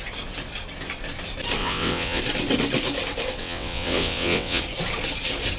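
Wire whisk beating eggs and butter in a stainless steel bowl: a fast, even rhythm of scraping strokes as the wires rub against the metal.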